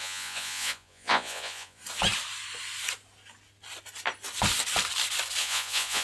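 Paper towel rubbing and wiping over a carbon-fibre glider wing in short bouts, wiping off the glue squeezed out from under the laminate, with a few sharp knocks and clicks in between.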